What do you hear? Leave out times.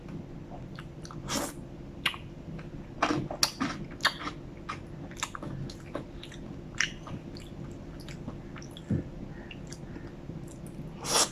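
Close-up eating sounds of a McFlurry: irregular wet lip smacks and chewing, with occasional clicks of a plastic spoon against the cup, over a faint low hum.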